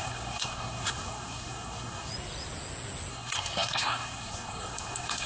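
Small splashes and drips in still canal water as bait is tossed in by hand, with a few sharp clicks scattered through.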